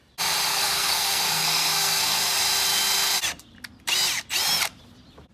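Milwaukee Fuel cordless drill with a half-inch bit running steadily at full speed for about three seconds as it bores a hole into a wooden board, then a short rev that rises and falls in pitch.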